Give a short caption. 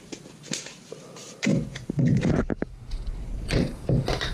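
Plastic tub of plumber's putty being handled and its snap-on lid pried off.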